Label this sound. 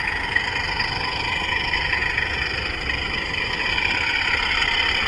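model locomotive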